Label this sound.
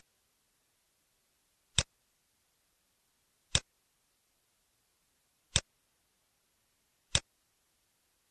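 mouse click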